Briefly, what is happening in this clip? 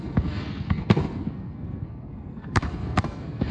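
Fireworks display.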